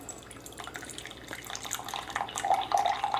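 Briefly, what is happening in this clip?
Freshly brewed coffee streaming and dripping from a portable espresso maker into a cup, its pitch rising slowly as the cup fills.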